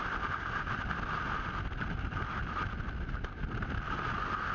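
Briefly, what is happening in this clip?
Freefall wind rushing over a helmet-mounted camera's microphone: loud, steady buffeting with a hissing band above it that thins and returns in places.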